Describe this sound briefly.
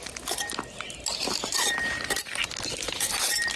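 Metal blade of a hand scraper scraping and striking gravelly dirt, with pebbles clinking against it and brief metallic rings.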